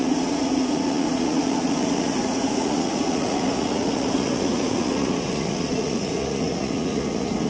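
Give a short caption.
A wet sanding machine for wood-plastic (WPC) door panels running steadily, with its electric motor, sanding drum and mesh conveyor making an even mechanical hum and hiss.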